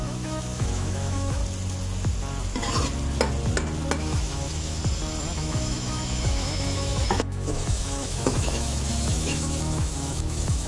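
Chopped onions sizzling in hot butter in a steel kadhai while being stirred with a metal ladle, with a few ladle taps against the pan. The sizzle surges louder for a moment about seven seconds in.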